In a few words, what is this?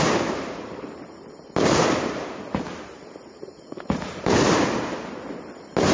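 firework cake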